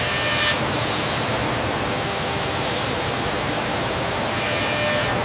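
CNC milling machine cutting a metal block under a coolant spray: a steady hissing noise with a few faint whining tones, dropping a little in level near the end.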